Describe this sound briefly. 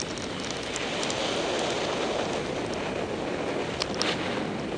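Steady rush of air buffeting the camera's microphone in a paraglider's forward flight.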